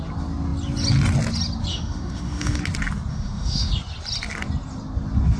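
Tall grass and weeds being pulled up by gloved hands, rustling and tearing in short strokes, with small birds chirping now and then.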